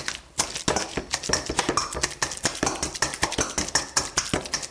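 Wire potato masher mashing avocado in a stainless steel mixing bowl: rapid, irregular taps and knocks of the metal masher against the bowl, several a second, with soft squelching of the avocado.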